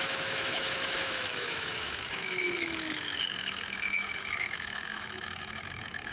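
Caowang CW1336 wall chaser with a thick grinding wheel fitted, running free with no load: a steady motor and gear whine. About a second in the whine starts falling in pitch and slowly fades, as the machine spins down.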